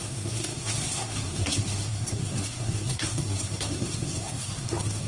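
Recording of a crackling campfire playing as background sound: small irregular pops and snaps over a steady low hum.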